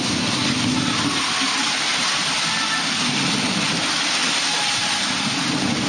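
Steady rushing noise of wind on the microphone over the sea, swelling and easing in gusts every second or so.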